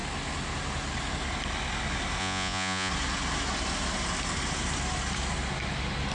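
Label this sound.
ambulance engine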